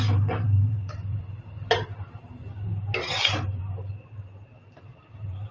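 A spatula scraping cooked potato and cauliflower out of a non-stick kadai and onto a steel plate: three scraping strokes, with one sharp tap a little past one and a half seconds in.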